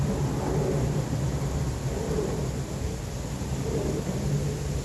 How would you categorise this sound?
Sound effects > Vehicles